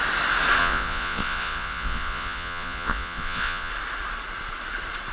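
River rapids rushing and splashing around an inflatable raft, with a few sharp knocks, the loudest a little over two and a half seconds in.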